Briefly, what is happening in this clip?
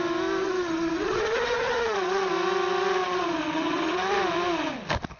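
Electric motors and propellers of a 250-size FPV quadcopter whining loudly, the pitch rising and falling with the throttle.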